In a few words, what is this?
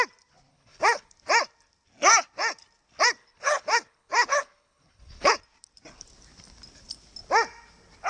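dog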